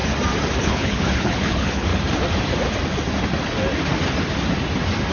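Covered grain hopper cars of a freight train rolling past: a steady, loud rumble with the wheels clattering over the rails.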